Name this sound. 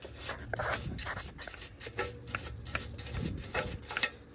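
brush scrubbing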